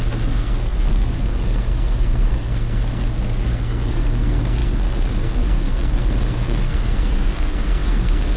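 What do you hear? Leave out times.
Steady low drone of a car being driven at expressway speed, heard from inside the cabin, with the hiss of tyres and rain on wet pavement over it.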